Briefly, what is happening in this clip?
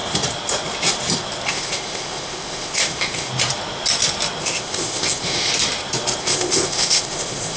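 Small screwdriver and screws clicking and tapping irregularly as the fan and copper heat-pipe cooling module of a Samsung R580 laptop is unscrewed and handled, over a faint steady hiss.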